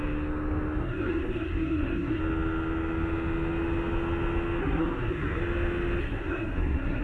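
Honda CG Fan 125's single-cylinder four-stroke engine held wide open on a top-speed run, its note climbing slowly as the bike gathers speed toward 100 km/h, then dipping a little about six and a half seconds in. Heavy wind rush on the microphone underneath.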